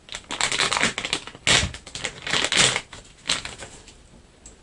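Clear plastic bag around a resin bottle crinkling as gloved hands handle it to get it open: a string of crackly rustles, loudest about two and three seconds in, fading out in the last second or so.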